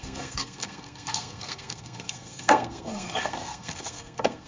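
Clicks and knocks of an air filter element being handled and pressed into the black air cleaner housing of a Honda HRX217 mower's engine. The sharpest knock comes about two and a half seconds in.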